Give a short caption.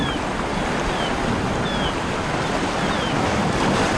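Steady rush of water and wind.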